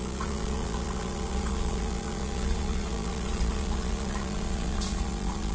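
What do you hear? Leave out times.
De'Longhi espresso machine's vibratory pump humming steadily as it pushes citric acid descaling solution through the brew head, with liquid running into a glass.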